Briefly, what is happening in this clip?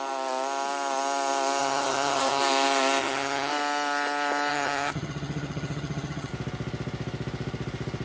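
Honda self-propelled mower's small engine running while cutting grass, its pitch wavering with the load and growing louder as it comes closer.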